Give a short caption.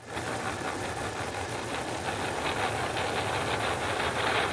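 Audio playback of the demodulated phase disturbance on the 306 km optical fibre link from Brno to Prague.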